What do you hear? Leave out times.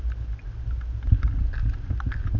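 Wind rumbling on the microphone outdoors in wet snow, with scattered light taps.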